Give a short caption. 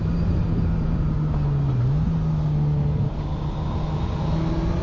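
Yamaha FJR 1300's inline four-cylinder engine running under way.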